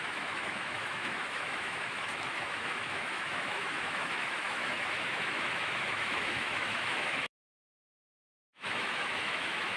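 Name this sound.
rain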